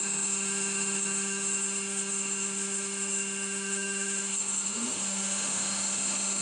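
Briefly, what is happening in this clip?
Desktop CNC milling machine (model 7073) milling aluminium.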